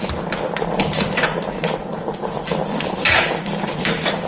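Kitchen knife chopping small cayenne chili peppers on a plastic cutting board: a run of light, irregular taps, with one louder knock about three seconds in.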